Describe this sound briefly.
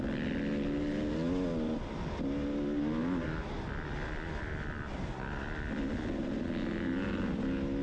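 Off-road dirt bike engine heard from the bike itself, revs rising and falling over and over as the rider accelerates, shifts and rolls off the throttle.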